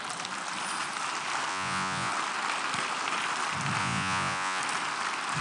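Congregation applauding faintly, the clapping swelling slightly, with a few low voices under it.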